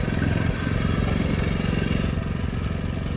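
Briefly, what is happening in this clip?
Engine of a Neva MB-23 walk-behind tractor (MX250 engine) running steadily as it pulls a loaded trailer, with a few sharp knocks.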